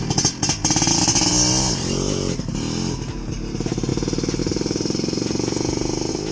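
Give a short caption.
Suzuki RM125 two-stroke dirt bike engine running with a rapid, even firing beat.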